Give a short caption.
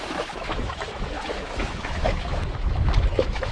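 Water splashing and sloshing in the shallows as a hooked tailor thrashes at the surface.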